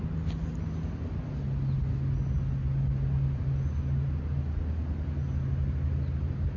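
A steady low engine hum with road traffic noise; the hum's pitch drops slightly about one and a half seconds in.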